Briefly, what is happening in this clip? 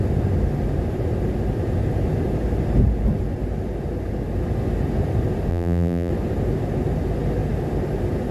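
Steady low rumble of a car driving along a city street: engine and tyre noise, with a few brief louder bumps.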